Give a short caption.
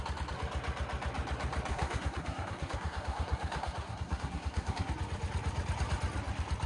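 Single-cylinder diesel engine of a loaded công nông farm truck chugging with an even beat.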